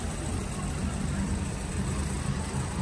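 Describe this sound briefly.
Street traffic: a steady low rumble of car engines and tyres.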